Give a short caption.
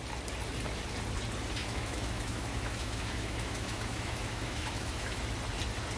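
Steady rain falling, with scattered drops ticking on a wet wooden deck.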